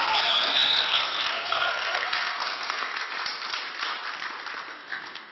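Applause from a small group clapping by hand, with voices calling out over it in the first couple of seconds. The clapping dies away over the last few seconds.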